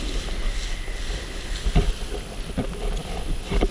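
Wind rumbling on the microphone over the rustle of a parachute canopy's nylon being gathered up by hand, with a couple of short knocks about halfway through and near the end.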